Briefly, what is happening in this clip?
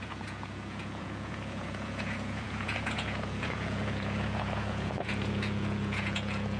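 An SUV creeping slowly up a dirt track, its engine a steady hum that grows louder as it draws near.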